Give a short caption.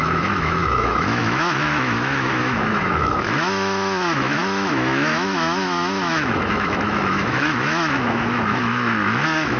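450cc four-stroke motocross bike heard from onboard at speed, its engine revving up and chopping off over and over.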